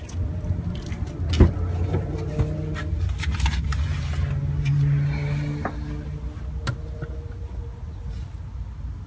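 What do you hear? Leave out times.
Scattered knocks, clicks and rustles of someone climbing into a car and handling a phone camera inside the cabin, over a steady low hum.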